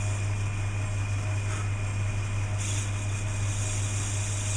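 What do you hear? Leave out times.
Early-1950s Hercus metal lathe running while it turns an aluminium blank.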